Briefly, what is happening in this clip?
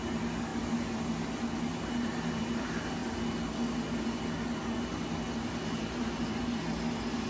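Arc welding of the front weight plate's mounting brackets: a steady welding hiss with a low hum underneath.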